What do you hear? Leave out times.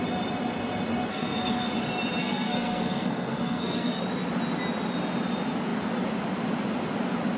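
Korail electric commuter train running along the platform track.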